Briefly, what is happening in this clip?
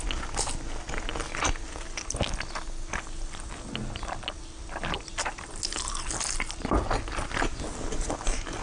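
Close-miked crunching bites and chewing of a whole raw red onion, a run of crisp crackles.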